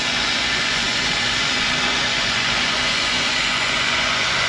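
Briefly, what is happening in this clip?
Oxy-fuel cutting torch hissing steadily as it cuts an old brake spider off a trailer axle, sparks flying.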